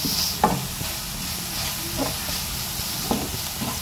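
Chopped onion and green chilli sizzling in oil and butter in a frying pan, with a few strokes of a wooden spatula stirring and scraping through them.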